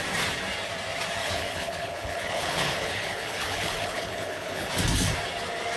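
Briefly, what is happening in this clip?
O-scale model train running on three-rail track: a continuous clicking rattle of the wheels over the track, with a steady motor tone underneath.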